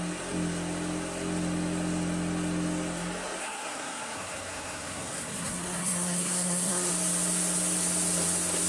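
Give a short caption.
Vintage Hoover Junior upright vacuum cleaner running over carpet, its motor giving a steady hum.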